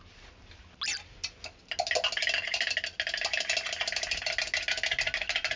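An egg being beaten briskly with chopsticks in a plastic measuring jug: a single knock about half a second in, then fast, even clicking of the chopsticks against the jug's wall, which rings as it is struck.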